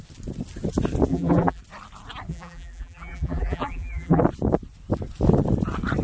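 Pyrenean Shepherd dogs play-fighting, with irregular bursts of barking and several wavering high-pitched whines.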